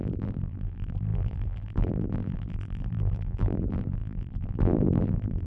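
Civil War field cannons firing: four heavy booms at uneven intervals of one to two seconds, each dying away slowly over a continuous low rumble.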